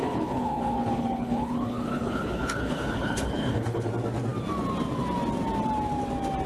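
Police siren wailing, its pitch sliding slowly down, sweeping back up and falling again in a cycle of about five seconds. Beneath it runs the steady engine and road noise of the patrol car driving at speed.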